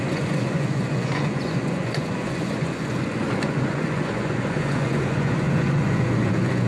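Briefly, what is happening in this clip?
Land Rover Defender 110's 300Tdi 2.5-litre four-cylinder turbodiesel running under way, heard from inside the cab with road noise.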